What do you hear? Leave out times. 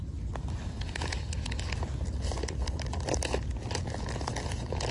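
A paper sandwich wrapper crinkling and rustling as it is handled.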